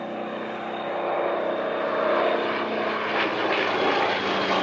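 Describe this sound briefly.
The Douglas AD-4N Skyraider's 18-cylinder twin-row radial engine (Wright R-3350) running at display power as the aircraft makes a pass.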